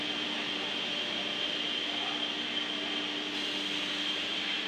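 Holztek CNC nesting router running steadily, a low hum with a high whine above it and no breaks.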